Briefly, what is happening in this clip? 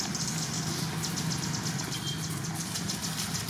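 Steady outdoor background noise: a low, even hum with a high, rapidly pulsing buzz over it, with no clear animal call standing out.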